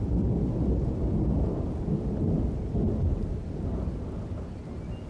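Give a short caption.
Thunder rolling and rumbling in several long swells over steady rain.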